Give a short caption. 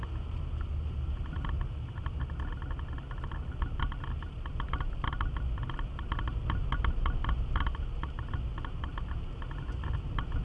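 Car driving on a wet road, heard inside the cabin: a steady low rumble of engine and tyres, with runs of light rattling clicks through much of it.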